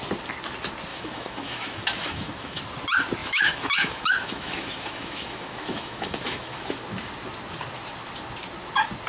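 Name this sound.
puppy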